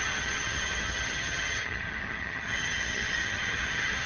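Rear-mount grapple truck's engine and hydraulic system running steadily, with a constant high whine over a hiss and hum. About one and a half seconds in, the hiss briefly drops away while a low hum comes in for about a second.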